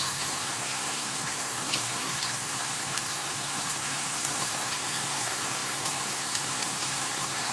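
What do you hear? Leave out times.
Starch-coated cubes of thick fried tofu deep-frying in hot oil in a pot: a steady sizzle with scattered small pops and crackles.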